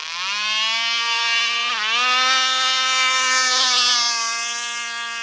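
Radio-controlled boat's Zenoah 260 two-stroke petrol engine running at high revs as a high-pitched whine. The pitch dips briefly twice, near the start and about one and a half seconds in, as the throttle is eased, then climbs back and holds steady.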